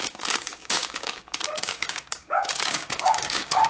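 Crinkling and rustling of a metallic anti-static bag as a circuit board is pulled out of it. From about halfway in, a few short high-pitched whining calls from an animal join the rustling.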